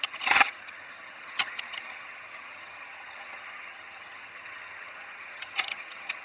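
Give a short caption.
Bicycle ride heard from a handlebar-mounted camera.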